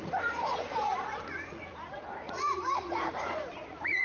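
Outdoor swimming pool crowd ambience: many children's voices shouting and calling over one another. Two louder shouts come close together about three seconds in.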